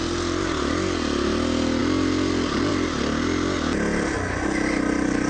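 Off-road motorcycle engines under way on a dirt climb. The KTM 350 EXC-F's single-cylinder four-stroke revs rise and fall with the throttle. About four seconds in, the sound switches abruptly to a Yamaha dirt bike's engine running at a steadier pitch.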